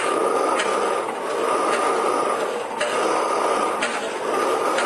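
1910 Hornsby 2 hp hot bulb engine running on its own after the hand start, a loud, regular beat repeating about once a second.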